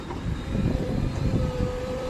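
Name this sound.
backhoe loader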